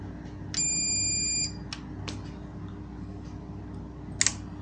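A UPS's internal buzzer gives one high-pitched beep, about a second long, near the start. This is the beep a UPS makes when it is running on battery with no mains power. About four and a half seconds in there are a couple of sharp clicks, the loudest sounds here.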